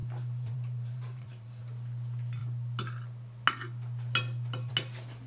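Metal knife and fork clinking against a plate: a handful of short, sharp clinks in the second half, the loudest just past the middle, over a steady low hum.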